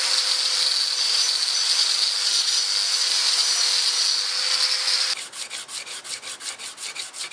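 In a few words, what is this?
belt sander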